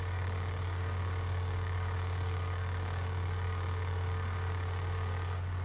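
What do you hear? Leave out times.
Engine idling with a steady low hum.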